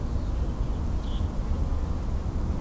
Prta del Bosque, Bosques del Refugio, León, Gto., Mexico - En el camino del Cerro Gordo.
On the way to Cerro Gordo.
Some birds, very distant traffic, some flies or mosquitoes, some other animals, a closer vehicle, and the footsteps of someone who passed by on the path made of stones are heard.
I made this recording on september 13th, 2022, at 10:23 a.m.
I used a Tascam DR-05X with its built-in microphones and a Tascam WS-11 windshield.
Original Recording:
Type: Stereo
Se escuchan algunos pájaros, tráfico muy lejano, algunas moscas o zancudos, algunos otros animales, algún vehículo más cercano y los pasos de alguien que pasó cerca por el camino empedrado.
Esta grabación la hice el 13 de septiembre 2022 a las 10:23 horas.